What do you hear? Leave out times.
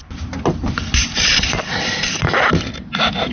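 Irregular rubbing and scraping with scattered sharp clicks and knocks: handling noise as the camera is worked down past hoses and parts into the engine bay.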